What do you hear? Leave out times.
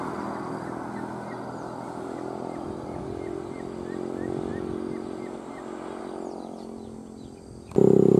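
Motor vehicles on a road. An ambulance's engine fades as it drives away.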